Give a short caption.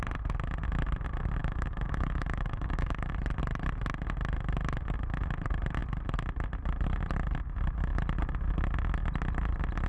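Motorcycle riding, its engine running under heavy wind rumble on the bike-mounted microphone.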